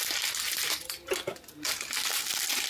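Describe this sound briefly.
Clear plastic lollipop wrappers crinkling as hands handle and rearrange a bunch of wrapped rose-shaped lollipops. The crinkling comes in irregular bursts.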